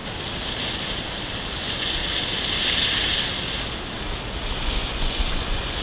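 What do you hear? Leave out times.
Dry, tall grass stalks rustling and brushing as someone walks through the field, with wind buffeting the microphone.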